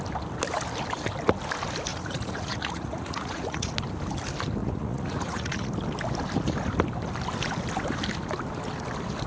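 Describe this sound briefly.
Kayak being paddled on choppy water.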